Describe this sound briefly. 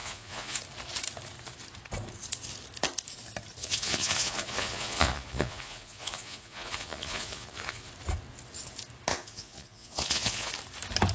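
Soft dyed gym chalk reforms squeezed and crushed in the hands: a steady crumbling crunch of powdery chalk, dotted with sharper cracks and a few louder ones.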